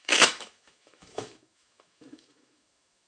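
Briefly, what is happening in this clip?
Cardboard lens box handled and opened by hand: a string of scattered knocks and rustles.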